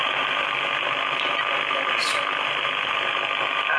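HF single-sideband radio reception from an R-390A receiver with CV157 SSB adaptor: steady static hiss from the monitor loudspeaker, with weak aircraft voice traffic barely showing under it. The heavy noise is what the operator puts down to poor midday propagation conditions.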